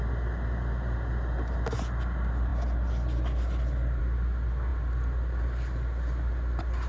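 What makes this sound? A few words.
train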